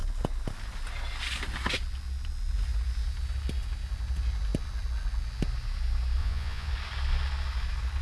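Low, steady electrical hum from a salt-water conductivity rig powered through a dimmer and diode bridges, with scattered light clicks and taps.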